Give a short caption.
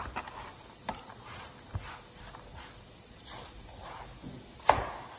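Chef's knife dicing an onion on a cutting board.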